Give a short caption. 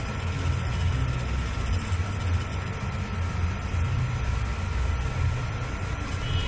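Steady low background rumble with a faint constant high tone running through it.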